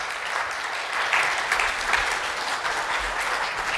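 A congregation applauding: many hands clapping together in a steady spread that swells a little after the first second.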